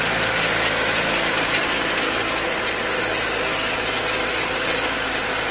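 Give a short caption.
Case IH JX70 tractor's diesel engine running steadily under load as it pulls a four-furrow plough through the soil, with a dense rasping noise over the engine note.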